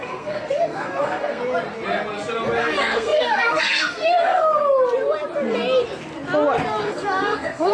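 Children's and adults' voices chattering and calling out at play, overlapping. About halfway through there is one long cry that falls in pitch.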